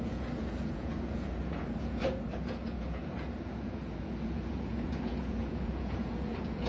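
JCB 3DX backhoe loader's diesel engine running steadily as the rear backhoe arm digs, with a few sharp clanks, one about one and a half seconds in and a couple near the end.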